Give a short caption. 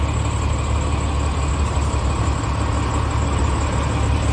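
Scania S tractor unit's engine idling steadily, a constant low drone.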